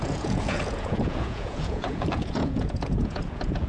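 Wind buffeting the microphone on a fishing boat on open water, over a steady low rumble, with irregular knocks and crackles about two to three seconds in.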